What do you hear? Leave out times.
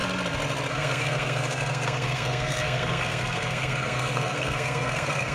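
Ryobi RSW1240G scroll saw running, its reciprocating blade cutting through a plywood board with a steady mechanical hum.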